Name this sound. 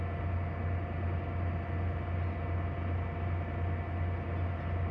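diesel locomotive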